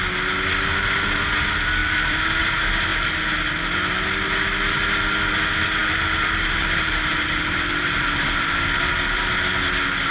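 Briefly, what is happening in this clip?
Snowmobile engine running along a trail, its pitch wavering up and down with the throttle over a steady rush of wind noise.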